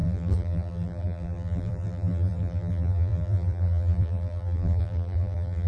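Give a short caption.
Airbus A220 on its landing rollout, heard from the cockpit.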